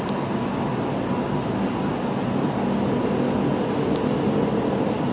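Steady low rumble of distant city traffic, swelling a little in the middle, with two faint ticks.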